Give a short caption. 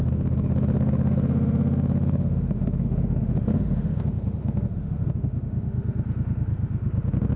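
Triumph Scrambler 1200 XC's parallel-twin engine running under way, heard from the rider's seat.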